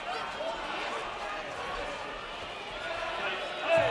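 Several voices overlapping across a sports hall: shouted coaching and chatter from around the mat, with a louder shout near the end.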